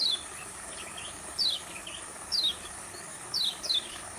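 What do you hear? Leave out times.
Yellow white-eye (kecial kuning) calling.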